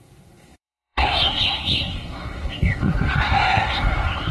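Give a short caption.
A caged male red-whiskered bulbul chattering in short chirps and trills while it spreads its wings and tail in a courtship display.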